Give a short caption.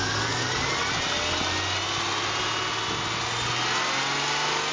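Kia Carnival 2.5-litre V6 petrol engine idling steadily.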